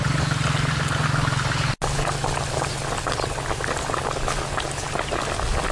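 Black chicken soup boiling in a metal pot, its bubbles popping in quick, irregular clicks. A steady low hum lies underneath for the first two seconds, up to a brief dropout.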